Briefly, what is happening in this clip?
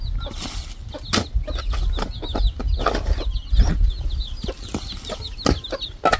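Shovel and hoe blades knocking and scraping into dry, stony soil in scattered strikes, over a steady run of quick, high chirping from birds.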